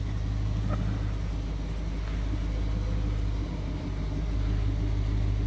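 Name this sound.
truck engine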